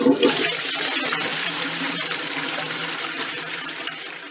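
Toilet flushing: a rush of water swirling down the bowl, which starts suddenly, is loudest in the first moment and dies away near the end.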